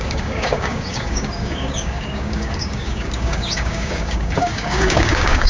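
Domestic pigeons in a loft, faint cooing with scattered short high chirps. A few sharp clicks come near the end.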